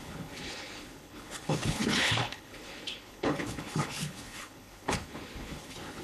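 Pushchair parts and packaging being handled inside a large cardboard box: rustling and scraping, with a longer rustle about one and a half seconds in and a couple of sharp knocks later on.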